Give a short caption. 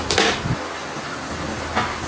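Sharp mechanical clicks from a miniature circuit breaker switched by hand and a small automatic transfer switch changing over between primary and backup supply.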